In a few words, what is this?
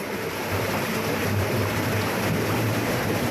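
sewage flow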